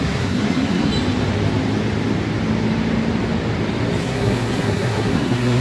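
Diesel city bus engine running steadily at low speed, a continuous low hum over an even rush of noise.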